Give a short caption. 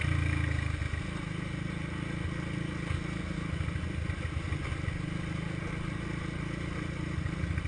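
All-terrain vehicle engine running steadily while riding along a dirt road, with rattling over the bumps and wind noise on the microphone.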